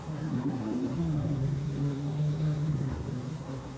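A motor vehicle engine droning at a low pitch that shifts a little, loudest in the first three seconds and then fading.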